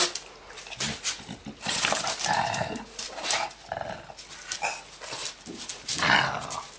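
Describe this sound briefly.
French bulldog making vocal sounds while playing, in short, irregular bursts.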